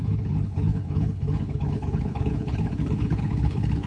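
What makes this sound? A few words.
car engine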